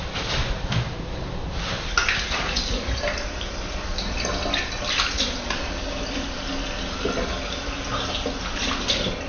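Bathroom tap running into a washbasin, with splashing as someone washes at the sink. The water comes on about one and a half seconds in, after a few light knocks, and stops near the end.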